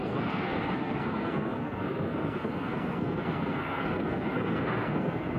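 Jet engines of a Ryanair Boeing 737 rolling along the runway: loud, steady jet noise with a faint high whine running through it.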